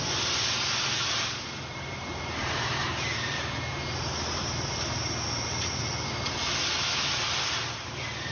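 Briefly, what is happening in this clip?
Industrial thermoforming machine running through its cycle.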